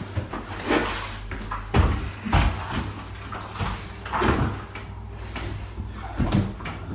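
Plastering trowels sweeping over a fresh gypsum multi-finish skim coat on a wall: a string of short scraping swishes, some a second or less apart, with a few dull knocks.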